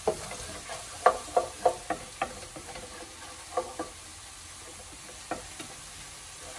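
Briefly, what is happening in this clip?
Diced onions sizzling in oil in an aluminium pressure cooker, stirred with a wooden spoon that knocks and scrapes against the pot in bunches of short clicks over a steady frying hiss.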